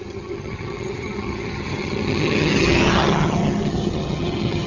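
A motor vehicle passing by, swelling to its loudest about three seconds in and then fading, over a steady low hum.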